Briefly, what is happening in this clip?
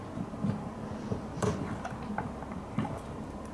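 Plastic K'nex pieces clicking and snapping as they are handled and pressed into place on the model: faint, irregular clicks.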